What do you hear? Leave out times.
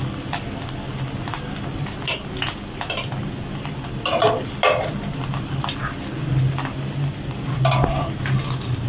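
Metal kitchen tongs clicking and scraping against a non-stick frying pan as shallow-fried cabbage rolls are lifted out, a handful of sharp clinks spread out over a low steady hum, with a faint sizzle of the oil.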